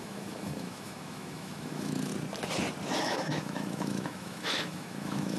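Domestic cat purring steadily while being petted, close to the microphone, with a couple of brief rustles about two and a half and four and a half seconds in.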